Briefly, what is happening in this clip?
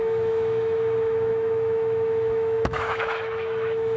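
M1 Abrams tank's gas-turbine engine running with a steady whine.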